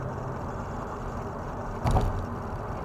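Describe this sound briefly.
Steady road and tyre noise inside a car cruising at highway speed, with a low, even engine drone.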